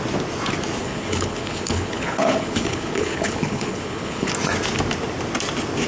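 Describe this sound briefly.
Irregular clicks, rustles and short scraping, crinkly bursts from hands handling wires and sticking clear tape to hold a sensor wire on an electric kettle.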